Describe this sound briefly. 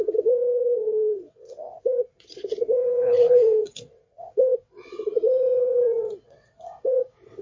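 Puter pelung (Barbary dove, a pale collared dove) cooing over and over.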